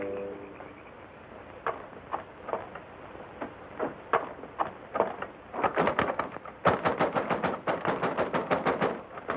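Loud banging on a wooden door with a fist. It starts as a few scattered knocks, then from about five and a half seconds in turns into a fast, dense hammering.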